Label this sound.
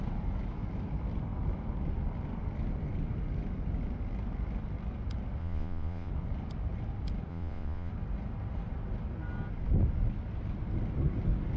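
wind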